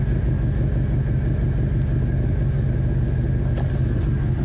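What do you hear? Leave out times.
Ford Taurus SHO engine idling unevenly: its idle speed sags and climbs back several times rather than holding steady. The owner says it is running badly and is still trying to work out why.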